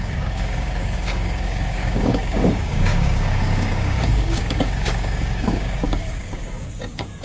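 Steady low background rumble, with a few light metallic knocks and clicks as a car starter motor is lifted, turned over and handled on a metal stand. The rumble fades out near the end, and a sharp metal click comes just before the end.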